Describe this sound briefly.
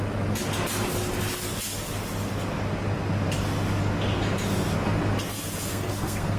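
MIG/MAG wire-feed welding arcs crackling and sizzling as several welders work at once.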